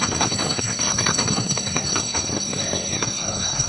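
Brass ritual handbells of a tatung ceremony rung continuously, a steady high ringing under many rapid sharp strokes, amid a crowded room's murmur.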